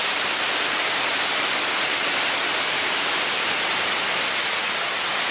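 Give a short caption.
Steady, even rush of Niagara's Horseshoe Falls pouring past a tunnel portal right behind the falling water.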